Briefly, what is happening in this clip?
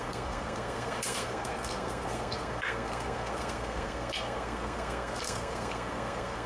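Close-up eating sounds of slurping and chewing lo mein noodles: a handful of short, wet smacks spread out, over a steady low background hum.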